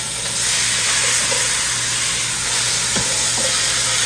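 Beef pot roast searing in hot fat in an enameled cast-iron Dutch oven: a steady sizzle, with one light tap about three seconds in.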